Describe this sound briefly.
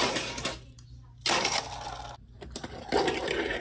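Tech Deck fingerboard ridden on a plastic vert wall ramp: repeated short runs of its small wheels rolling and scraping over the ramp, with sharp clacks as the board lands and hits the ramp and rail.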